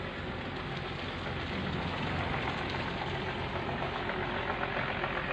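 Steady low mechanical hum, like an engine idling, under a constant hiss.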